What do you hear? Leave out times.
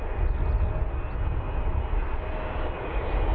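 Jet engines of a United Boeing 777 landing.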